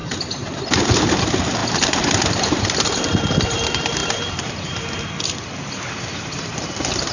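A flock of domestic pigeons cooing, with wings flapping as birds take off and land.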